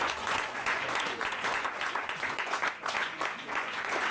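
Audience applauding: many hands clapping at once.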